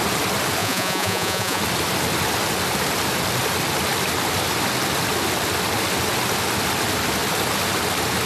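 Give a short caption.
Forest stream running over small cascades: a steady, even rush of water with no breaks or separate splashes.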